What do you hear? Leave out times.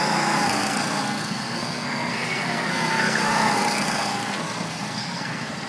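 Go-kart engines buzzing as karts lap the track, the sound swelling and fading as each pass goes by and the pitch rising and falling with the throttle.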